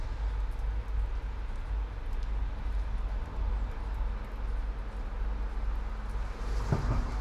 all the mornings of the ... - jan 22 2013 tue
Maribor, Slovenia